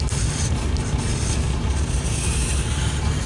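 Pencil scratching lightly on watercolor paper as an outline is sketched, faint over a steady low room hum.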